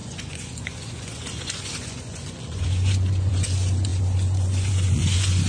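Lemon tree leaves and branches rustling and brushing against the phone as the tree is handled for pruning, with scattered light clicks. Under it runs a steady low hum that gets louder about two and a half seconds in.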